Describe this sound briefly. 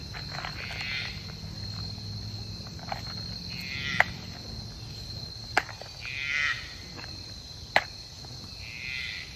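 Woodland insects singing in one steady high-pitched drone.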